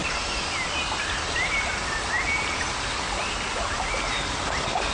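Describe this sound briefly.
Several woodland songbirds singing and calling at once: short chirps, whistles and trills.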